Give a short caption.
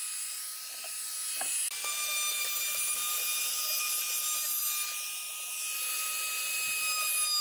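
Handheld trim router running, its bit cutting along the edges of wooden slats and panels: a steady high whine whose pitch sags slightly now and then as the cut loads the motor, over the hiss of wood being cut.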